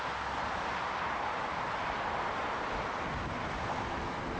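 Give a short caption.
Class 319 electric multiple unit moving along a station platform: a steady rumble of wheels and running gear.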